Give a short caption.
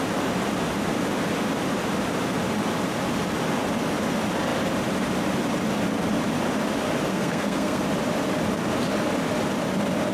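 Rumble of a pair of London Underground battery-electric locomotives approaching through the tube tunnel, growing steadily louder, with a low hum that strengthens as they near.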